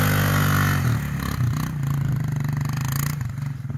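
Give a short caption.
Lifted ATV's engine under hard throttle as the quad spins donuts in snow, growing louder as it comes close, with a hiss of tires throwing snow at its peak.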